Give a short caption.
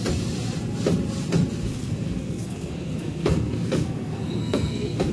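Container freight train's flat wagons rolling past: a steady low rumble with sharp, irregularly spaced wheel clacks on the rails.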